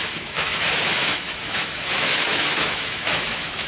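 Thin clear plastic drop sheet crinkling and rustling as it is shaken out and spread by hand, in irregular swells with a few sharp crackles.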